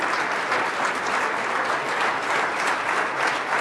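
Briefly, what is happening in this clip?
Large audience giving a standing ovation.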